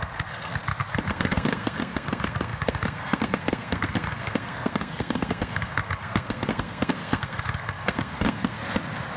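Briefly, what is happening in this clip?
Aerial fireworks shells bursting in a rapid, near-continuous barrage of overlapping bangs.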